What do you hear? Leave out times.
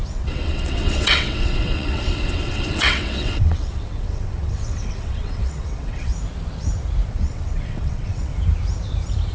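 Knife chopping potato on a wooden cutting board.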